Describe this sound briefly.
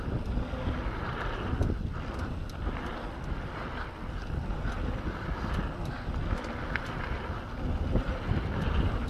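Wind buffeting the microphone of a camera riding on a mountain bike at speed down dirt singletrack. Under it are tyre rumble and frequent clattering knocks as the bike jolts over the trail.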